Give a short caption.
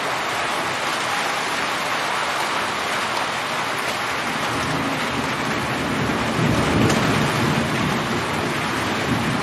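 Heavy rain falling steadily, with a few brief low thumps or rumbles.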